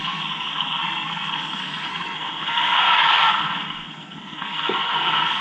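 Simulated engine sound from a Beier SFR-1 sound module playing through a small loudspeaker, running steadily. About two and a half seconds in it is turned up to its loudest, then turned down almost to silence, then back up again, as the transmitter's volume knob is tried out.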